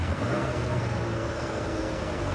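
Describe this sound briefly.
Ferrari F355's 3.5-litre V8 running just after being started, steady apart from a couple of brief dips in pitch.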